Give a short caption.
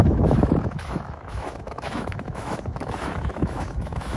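Footsteps through deep snow, coming in short, uneven strokes, over a low rumble of wind on the microphone.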